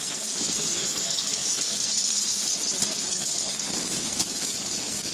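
Submerged arc welding in progress: a steady hiss with scattered faint crackles from the arc burning under the granular flux.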